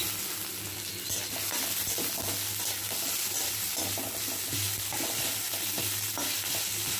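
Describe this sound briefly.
Onions, garlic and a dried red chilli sizzling in oil in a metal kadai, with a spatula scraping and tapping the pan as they are stirred.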